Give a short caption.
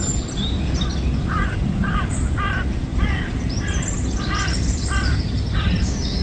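Birds singing and calling outdoors.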